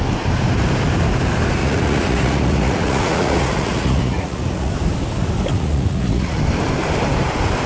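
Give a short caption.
Small ocean waves breaking and washing up a sandy beach.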